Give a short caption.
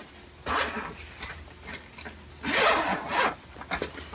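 Backpack zipper being pulled open in several short strokes.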